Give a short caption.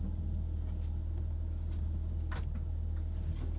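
Electric tram heard from inside, slowing to a halt.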